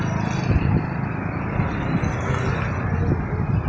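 Gusty wind buffeting the microphone, a low rumbling noise that swells and eases, with road traffic passing.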